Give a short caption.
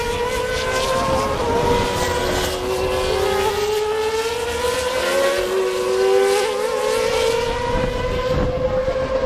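Racing car engine running at high revs for the whole stretch, its pitch rising and falling again and again with sudden steps.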